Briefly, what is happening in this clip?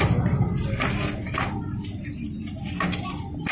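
Wooden stick worked as a ramrod inside a PVC pipe cannon barrel, giving irregular sharp clicks and knocks.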